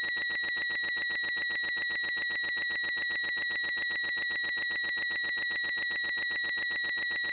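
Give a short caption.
A boy's high-pitched squeak, drawn out by editing into one unbroken tone whose pitch and loudness never change.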